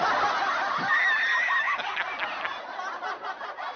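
A group of men laughing loudly together, several voices overlapping, with one high, drawn-out laugh standing out about a second in.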